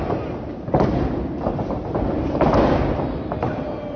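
Heavy thuds of bodies and feet hitting a wrestling ring's mat: about four sharp impacts in a few seconds, with voices underneath.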